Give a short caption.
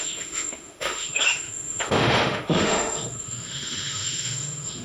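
Scattered light clicks and scuffs of someone walking on a tiled floor while handling a phone.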